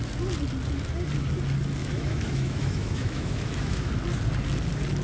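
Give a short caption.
City street ambience: a steady low rumble of traffic on the wet road, with indistinct voices of passersby, growing somewhat louder past the two-thirds mark.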